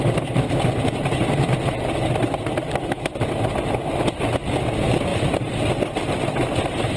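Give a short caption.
Roller coaster in motion: a steady rumble of the train's wheels on the track mixed with rushing wind.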